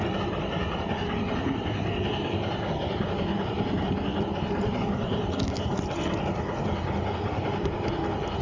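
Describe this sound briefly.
LGB G-scale model train running steadily along its garden-railway track, heard close up from a camera riding on the train: an even rumble of wheels on rail and the drive.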